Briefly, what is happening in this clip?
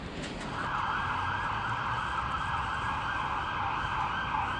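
An emergency-vehicle siren on a fast yelp.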